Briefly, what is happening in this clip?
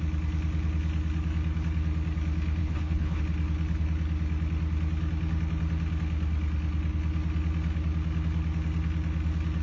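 An engine running steadily at a constant speed, a loud even hum.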